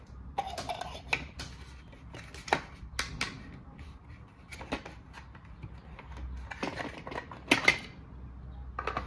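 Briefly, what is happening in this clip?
Toy packaging being handled and opened.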